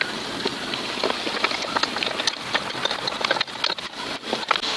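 Irregular light metallic clicks and taps of parts and hand tools as a carburettor is fitted back onto an old stationary engine, with two sharper knocks near the end.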